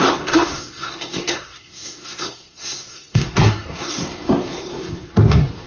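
Hands handling things inside a particleboard vanity cabinet: rubbing and scattered knocks as the capped PVC drain stub is gripped and parts bump the cabinet panels. Two sharper knocks come in the second half.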